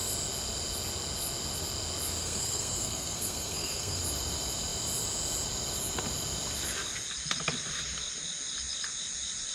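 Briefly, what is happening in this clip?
Crickets and other night insects chirring steadily, with a few brief light clicks or knocks scattered through.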